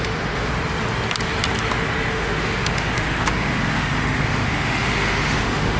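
Steady low rumble and hiss of outdoor background noise, with a few faint clicks in the first half.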